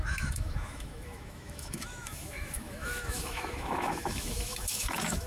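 Birds calling in short arched calls, with scattered clicks and a louder sharp knock about five seconds in.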